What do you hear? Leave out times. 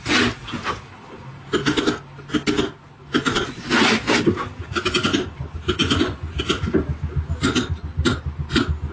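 Hand letter-carving in Welsh slate: a mallet tapping a steel chisel, each blow chipping slate along a letter.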